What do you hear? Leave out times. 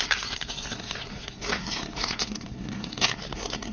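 Foil trading-card pack wrappers crinkling in irregular crackles as hands handle and open baseball card packs.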